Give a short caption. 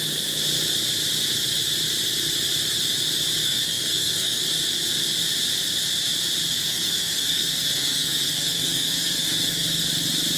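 Steady outdoor insect chorus: a constant high-pitched buzz that holds unchanged throughout.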